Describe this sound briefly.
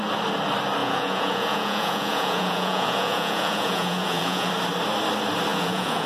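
Competition pulling tractor's engine running loud and hard at high revs as it drags a weight-transfer sled, its pitch shifting a little as it goes.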